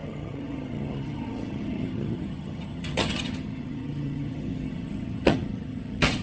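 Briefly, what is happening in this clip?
Scattered knocks and clicks of someone walking through a house, through a security screen door and over timber floors.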